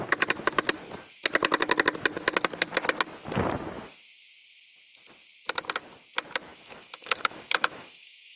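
Pneumatic nail gun firing a rapid string of sharp shots as lap-siding planks are nailed to the wall, played back sped up. The shots come in two runs, the first dense at about ten a second, the second sparser near the end.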